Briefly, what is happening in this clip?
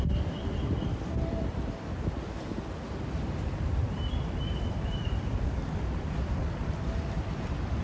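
Outdoor city ambience while walking: a steady background hiss with several deep, low rumbles that come and go.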